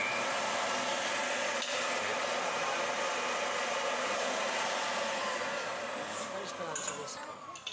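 Electric meat mincer starting with a short rising whine, then running steadily as it minces the beef fillet for steak tartare. It slows and fades over the last couple of seconds.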